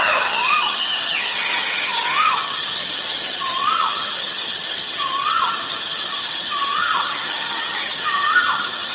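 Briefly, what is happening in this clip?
Asian barred owlet calling.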